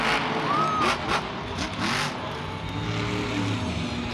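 Iron Man monster truck's engine revving hard at full throttle, with a few sharp bangs about one to two seconds in.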